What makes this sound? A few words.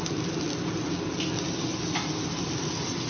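knife and spatula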